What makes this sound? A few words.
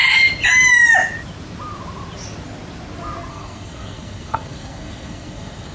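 junglefowl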